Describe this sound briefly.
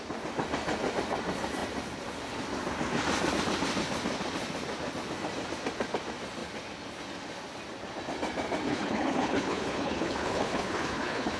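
Long freight train of tank cars and covered hoppers rolling past at speed, steel wheels clacking over the rail joints in a steady patter. The noise swells and eases several times as cars go by.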